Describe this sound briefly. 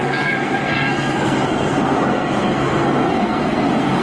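LA Metro light rail train pulling into an underground platform: a steady rumble of wheels and motors.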